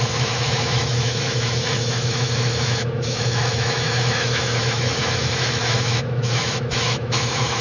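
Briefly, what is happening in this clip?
An airbrush spraying gloss black paint as the undercoat for a metallic finish.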